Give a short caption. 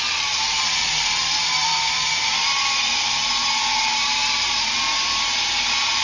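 Small electric RC helicopter in flight: a steady high whine from its motor and rotor over a hiss, the pitch wavering gently up and down as the throttle changes.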